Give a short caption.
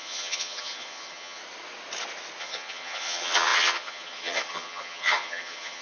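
Small sharp plastic clicks and taps from a ZEXUS LED headlamp being handled: its battery cover opened, batteries pushed into the compartment and the cover pressed shut.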